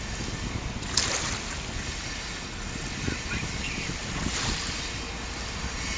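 Wind buffeting the microphone over water lapping around wooden dock pilings, with two louder rushes of hiss about a second in and near five seconds in.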